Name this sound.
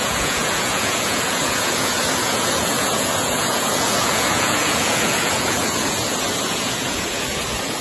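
stream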